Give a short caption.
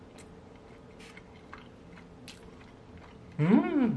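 Close-up mouth sounds of someone eating fried chicken tenders and buttered toast: faint, scattered crunchy bites and chewing clicks.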